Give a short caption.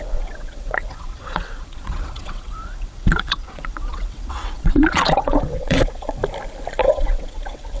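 Muffled underwater sound picked up by a submerged camera.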